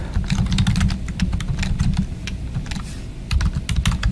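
Computer keyboard typing: a quick, irregular run of keystrokes, thinning out briefly about three seconds in before picking up again.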